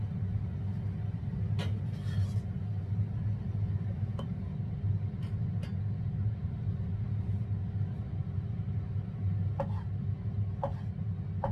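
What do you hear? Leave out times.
Chinese cleaver knocking on a bamboo cutting board as it slices through a fried fish patty.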